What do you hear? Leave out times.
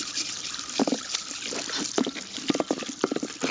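Water from a tap running and splashing over a large glazed ceramic jar as it is rinsed and scrubbed by hand.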